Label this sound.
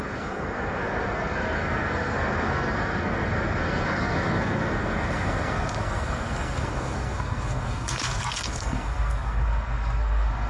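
motor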